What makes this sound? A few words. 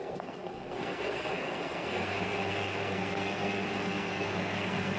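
blender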